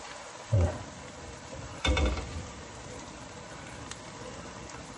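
Thick masala gravy with aubergines sizzling gently in oil in a pan on low gas, the oil beginning to separate at the edges. A soft thud about half a second in and a sharper knock about two seconds in.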